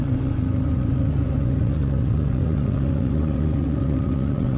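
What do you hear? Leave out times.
Dodge Neon SRT-4's turbocharged 2.4-litre four-cylinder idling: a steady low rumble.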